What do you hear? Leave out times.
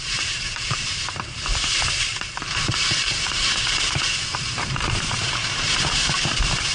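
Skis sliding and scraping continuously over rough, wind-rippled snow, with many small crackles as the edges chatter across the uneven surface.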